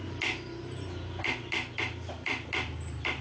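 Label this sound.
socket wrench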